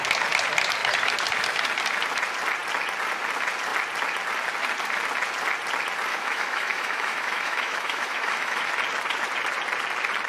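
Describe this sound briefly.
Audience applauding.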